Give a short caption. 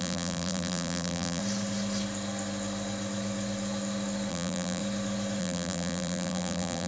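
Electric motor of a bench oil friction tester running with a steady hum while the oil is wiped off its spinning test shaft.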